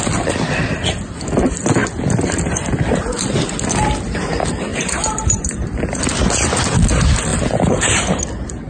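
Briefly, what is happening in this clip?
A small terrier-mix dog moving about and sniffing in snow, with irregular crunching of snow underfoot.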